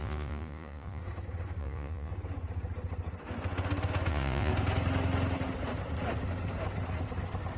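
Half-scale Burrell Gold Medal Tractor steam traction engine running as it drives along, with a fast, even beat of exhaust over a low steady hum. It grows louder about halfway through.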